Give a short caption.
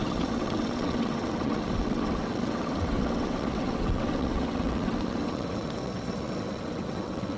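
Homemade bandsaw sawmill running steadily, its engine and band blade cutting through a log.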